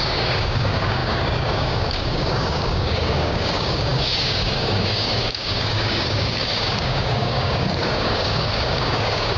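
Skateboard wheels rolling over a wooden mini ramp, a steady rumble with hiss and no pauses, dipping briefly about five and a half seconds in.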